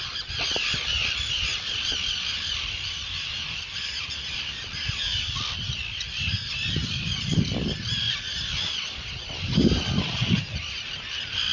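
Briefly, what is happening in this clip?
A large flock of black terns calling continuously as they hunt midges on the wing, many short, harsh, high calls overlapping into a dense chorus.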